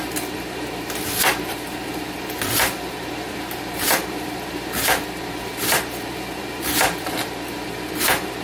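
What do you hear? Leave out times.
A kitchen knife slicing a leek into rounds on a plastic cutting board.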